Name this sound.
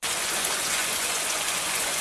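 rain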